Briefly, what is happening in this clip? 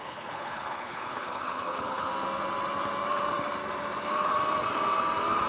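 Sur-Ron X electric dirt bike riding on pavement: the motor and drivetrain whine in two pitches that slowly rise and fall with road speed, over a steady rush of tyre and wind noise.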